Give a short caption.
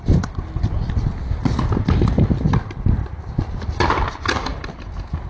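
A frontenis rally: sharp, irregular knocks as the ball is struck by rackets and slaps against the fronton wall and floor.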